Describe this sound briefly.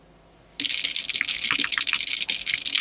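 Ice cubes clicking and clinking rapidly against a glass as a carbonated cherry cola is stirred with a wooden stick.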